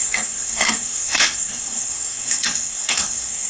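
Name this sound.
gunshot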